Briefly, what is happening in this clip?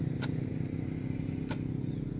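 A small engine running steadily.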